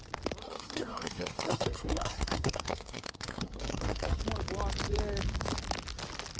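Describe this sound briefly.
Firewood rounds being tossed, thudding down one at a time.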